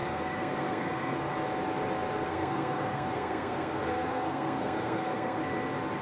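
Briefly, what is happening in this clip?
Steady running noise of a laser engraving and cutting machine: an even fan-like rush with a few thin steady whining tones above it.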